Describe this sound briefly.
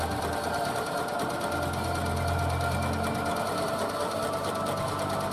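Delzer single-cylinder petrol engine of a home-built generator running steadily in sub-zero cold after a cold start, its low hum shifting in pitch a few times.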